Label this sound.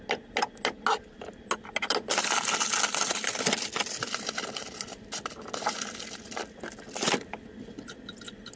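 cleaver chopping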